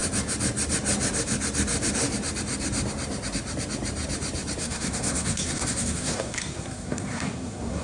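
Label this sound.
pencil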